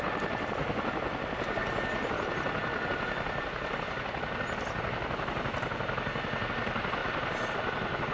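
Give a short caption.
CH-47 Chinook tandem-rotor helicopter descending and touching down close by: fast, steady rotor chop with engine noise.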